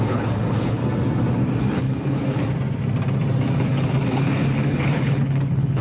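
Loud, steady engine noise of military vehicles.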